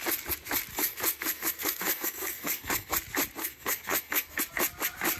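Dry stock pellets and chopped corn shaken hard in a plastic bucket, a fast, even rattle of about five shakes a second that stops shortly before the end.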